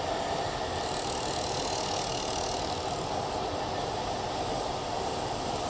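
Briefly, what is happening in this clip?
Lathe running with a carbide turning tool cutting into a spinning cast-resin blank holding a mini golf ball, peeling off long resin shavings in a steady, continuous cutting noise. The resin is soft and turns easily.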